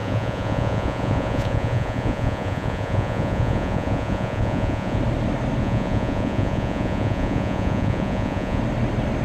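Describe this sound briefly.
Semi-truck's diesel engine running steadily, heard from inside the cab.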